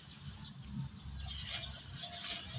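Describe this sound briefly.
Hand sickles cutting ripe rice stalks in repeated short rustling strokes, over a steady high-pitched drone of insects.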